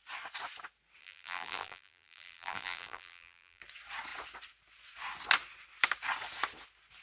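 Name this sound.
book pages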